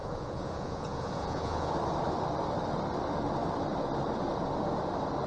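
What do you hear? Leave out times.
Cessna 208 Caravan's PT6A turboprop engine and propeller running steadily with rushing wind during the final approach and landing.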